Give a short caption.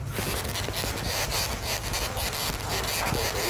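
Handling noise from a handheld camera carried while walking: short rubs and knocks over a low rumble, with faint voices in the background.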